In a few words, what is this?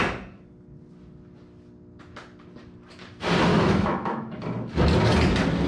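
steel scraping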